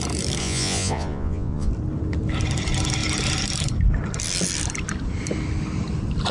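Fishing reel cranked in bursts, its gears whirring, as a hooked fish is reeled in to the boat. A short knock comes about four seconds in.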